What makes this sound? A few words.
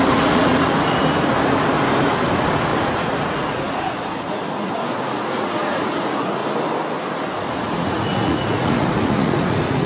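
insect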